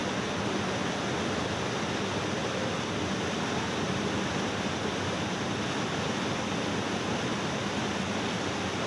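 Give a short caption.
Steady rush of a mountain torrent cascading through a narrow rock gorge.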